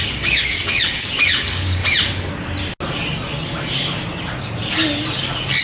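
Caged parakeets squawking: a rapid run of short, sharp, high calls several times a second, breaking off suddenly about halfway. After that come scattered calls and one loud squawk near the end.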